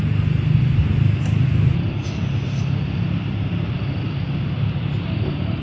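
Steady outdoor night ambience after rain: a low rumble with a thin, high, steady whine above it, easing slightly about two seconds in.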